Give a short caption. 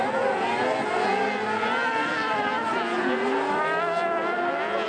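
Several carcross buggies' motorcycle engines revving high while racing together. Their notes overlap, rising and falling as they change gear.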